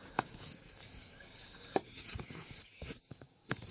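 Recorded rainforest soundscape: a steady high insect trill like crickets, with brighter pulses about two to three times a second, and sharp clicks now and then.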